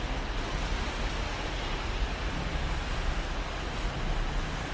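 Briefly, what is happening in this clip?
Steady road traffic noise from the busy street alongside: a continuous, even rumble of passing vehicles with no distinct horns or voices.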